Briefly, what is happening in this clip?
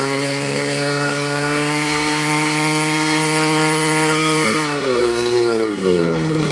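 Portable fire-fighting pump's engine revved up.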